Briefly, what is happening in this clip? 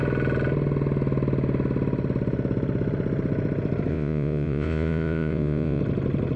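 Kubota ZT140 single-cylinder diesel engines of two-wheel walking tractors running steadily under load while hauling a trailer of rice sacks through deep mud.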